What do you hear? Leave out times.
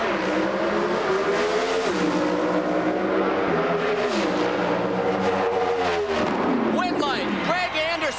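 Two Pro Stock drag cars' V8 engines held at high revs on the starting line.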